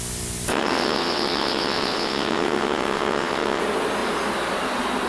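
Steady outdoor background noise, an even hiss with a faint buzzing drone, that sets in sharply about a second in after a quieter low hum.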